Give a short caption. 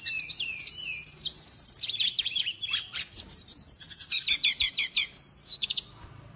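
A caged brown-chested jungle flycatcher (sikatan rimba dada coklat) singing almost without pause: a rapid, varied run of high whistled phrases and trills, broken by a few short gaps.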